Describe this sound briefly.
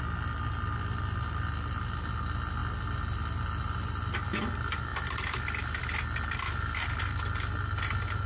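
Electric refrigeration vacuum pump running to evacuate a mini split's refrigerant lines through a manifold gauge set: a steady hum with a high whine that slowly sinks in pitch.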